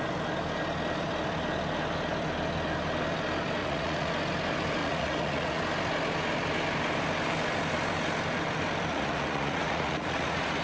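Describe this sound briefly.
Diesel locomotives idling steadily, joined by the diesel engine of a road fuel tanker truck as it pulls up alongside. Short hisses of air sound a few times.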